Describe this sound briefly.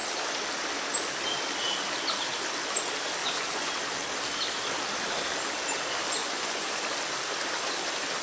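A shallow woodland stream flowing over rocks: a steady, even rush of running water, with a few brief high notes over it.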